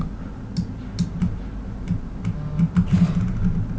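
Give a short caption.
Scattered, irregular clicks of a computer mouse and keyboard over a low background hum.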